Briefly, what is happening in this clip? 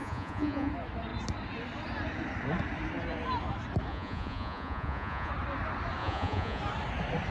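Soccer-match sideline ambience: distant shouts and chatter from players and spectators over a steady outdoor background.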